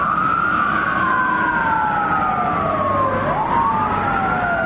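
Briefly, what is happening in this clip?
Fire engine and rescue ambulance sirens wailing.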